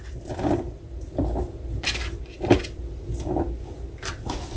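Kitchen knife slicing a cucumber into rounds on a plastic cutting board: a series of faint soft cuts, the sharpest a little under three seconds in.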